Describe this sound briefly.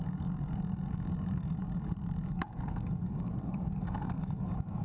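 Steady wind rumble on a GoPro's microphone and tyre noise as a mountain bike rolls along an asphalt street, with a couple of brief knocks.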